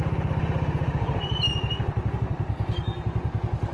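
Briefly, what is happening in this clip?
Small motorcycle engine running at low revs with an even putter.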